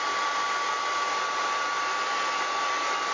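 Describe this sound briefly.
Handheld hair dryer running steadily: a constant rush of blown air with a steady high whine from its motor.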